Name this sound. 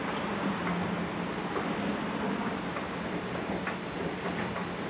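train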